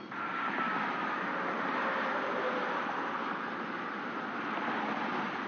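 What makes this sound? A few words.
traffic noise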